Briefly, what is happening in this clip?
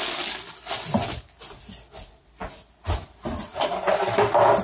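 Irregular handling noises.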